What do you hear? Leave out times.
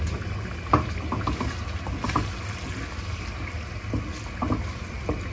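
Wooden spoon stirring a thick tomato-paste sauce in a pan, the sauce bubbling quietly, with a few light clicks of the spoon against the pan.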